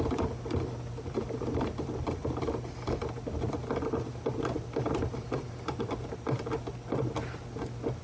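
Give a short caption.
A metal hand tool scraping and clicking against wires inside a plastic electrical box in quick, irregular little taps, over a steady low hum.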